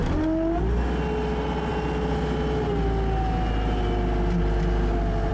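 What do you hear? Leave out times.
Skid steer loader engine running under hydraulic load as the pole-grab attachment is worked.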